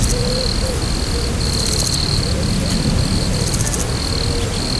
Lombron, France - Crickets
On a corner of the Lombron farm, small criquets are singing quietly. This is a peaceful evening in the farm.